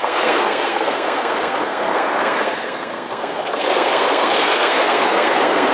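Ocean surf washing on a shore, a steady hiss of breaking waves that swells loudest about four and a half seconds in.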